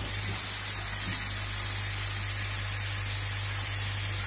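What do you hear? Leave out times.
Automatic screw-nut assembly machine running: a steady low hum under an even hiss.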